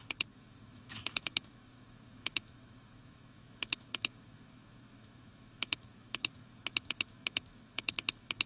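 Computer mouse and keyboard clicks from someone working in 3D modelling software. The sharp clicks come in quick clusters of two to four and grow more frequent in the second half, over a faint low hum.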